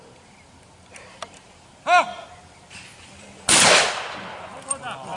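A single loud shot from a semi-automatic shotgun fired at a clay target, about three and a half seconds in, with a long echoing tail. A short shouted call comes about a second and a half before the shot.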